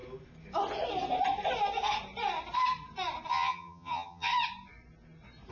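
Laughter: a run of high-pitched bursts of laughing that starts about half a second in and lasts about four seconds.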